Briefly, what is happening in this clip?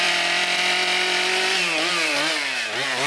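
Gasoline chainsaw carving into a log. The engine runs steady.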